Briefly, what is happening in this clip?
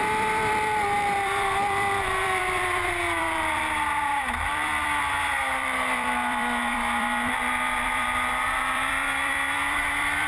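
Honda CBR1000RR's inline-four engine through a full Akrapovic exhaust, running hard on a race track.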